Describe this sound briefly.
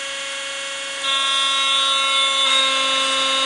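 A 1.5 kW hydraulic power unit runs with a steady electric hum and whine made of several fixed pitches.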